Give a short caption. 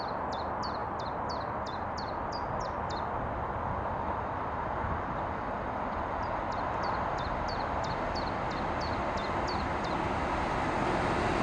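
A Class 66 diesel locomotive approaches hauling a freight train.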